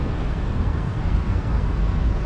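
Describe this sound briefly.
Outdoor city background noise: a steady low rumble with no single clear source standing out.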